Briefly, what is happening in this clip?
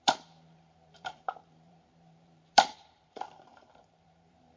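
Kindling being split on a wooden chopping block.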